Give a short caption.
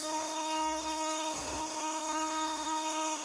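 CNC router spindle with a 1/8-inch up-spiral bit spinning up.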